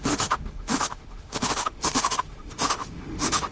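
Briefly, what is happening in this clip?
Kitchen knife slicing through fresh leeks onto a plastic cutting board: a run of crisp, even cuts, with a few scattered cuts and a lull early on before a steady chopping rhythm settles in.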